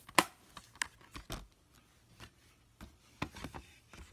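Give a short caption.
A hard plastic DVD case with its discs being handled.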